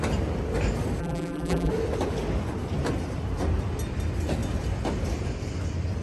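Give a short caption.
Autorack freight cars rolling past: a steady low rumble of steel wheels on rail, with irregular clicks and clanks from the wheels and couplers.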